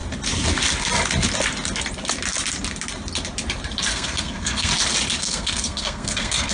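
Clumber spaniel puppies moving and pawing at their mother on whelping-box bedding: soft rustling of the fabric with many small, irregular scratchy clicks.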